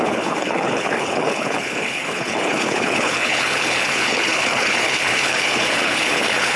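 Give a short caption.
Tractor engine running as the tractor drives along, heard from on board.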